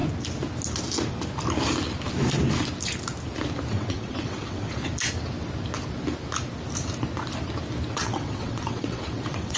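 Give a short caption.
Close-up biting and chewing of raw cucumber spears, a run of short sharp mouth clicks and crunches.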